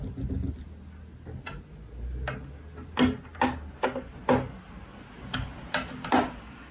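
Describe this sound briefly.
Hand screwdriver turning screws to fasten the battery-holding bracket back inside a UPS, with clicks and taps of the tool, screws and plastic parts.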